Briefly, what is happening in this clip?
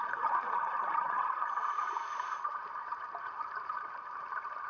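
Scuba regulator breathing heard underwater.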